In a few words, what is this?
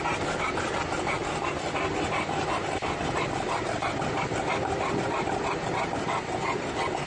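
dog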